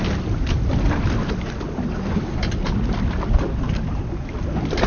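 Wind buffeting the microphone over the wash of choppy sea along a boat's hull, with a few light clicks.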